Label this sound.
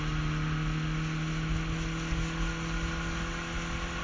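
boat engine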